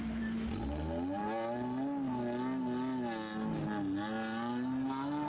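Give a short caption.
Modified Maruti Gypsy's petrol engine revving up and down over and over as it is worked through a dirt off-road course.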